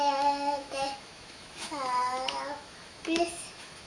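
A toddler's voice in four short, drawn-out sung syllables, the longest near the middle falling in pitch at its end. A single sharp tap comes right at the start.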